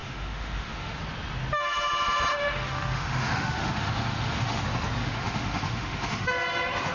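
Express passenger train passing at speed: its locomotive horn sounds twice, a short blast about one and a half seconds in and a longer one near the end, over the steady rumble of the locomotive and coaches on the rails, which grows louder as the train arrives.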